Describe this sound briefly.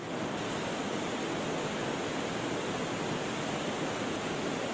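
Steady rushing noise, like running water, with no distinct events.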